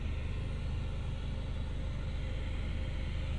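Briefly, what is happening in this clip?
Steady road and engine rumble inside a moving car's cabin, with a faint steady hum.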